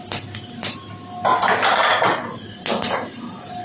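Mustard seeds popping in hot oil: scattered sharp pops at irregular intervals, over a light sizzle around the middle.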